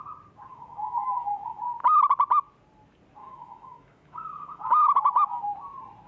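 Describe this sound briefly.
Zebra dove (perkutut) cooing.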